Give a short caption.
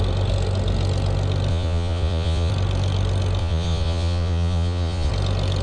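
Old farm tractor's engine running at a steady speed while driving, heard from right beside its upright exhaust stack and muffler: an even, unchanging low drone.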